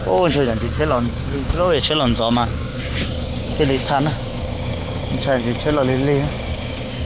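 A pickup truck's engine idling steadily under people talking, with one sharp knock about one and a half seconds in.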